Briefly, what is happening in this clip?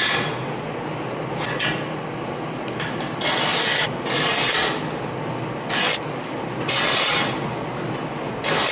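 Steel scribe scratching marking lines across a rusty steel flat bar against a square: short scraping strokes at irregular intervals.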